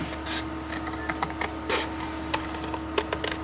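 Scissors snipping through a thin cardboard box: faint, irregular small clicks and crunches of the blades closing through the paperboard, over a faint steady hum.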